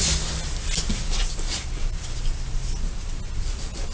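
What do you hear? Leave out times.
Handling sounds on a cutting mat: fabric being moved, a clear plastic quilting ruler set down and shifted, and yellow tailor's chalk scraping as it marks the fabric. A few light knocks stand out.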